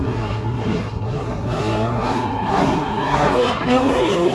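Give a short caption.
Drift car sliding: the engine revs up and down again and again while the tires screech.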